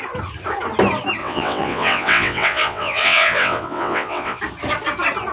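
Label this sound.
chicken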